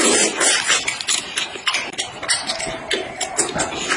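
Noodles slurped and chewed close to the microphone: a run of irregular wet clicks and smacks.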